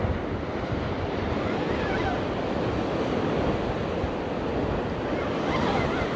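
Surf washing onto a beach, a steady rush of waves, with wind buffeting the microphone.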